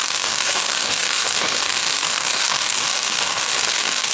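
Firework fountains spraying sparks: a steady hiss laced with fine crackling.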